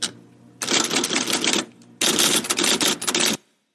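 Manual typewriter typing: a single key strike, then two quick runs of rapid keystrokes, each a second or so long, stopping suddenly.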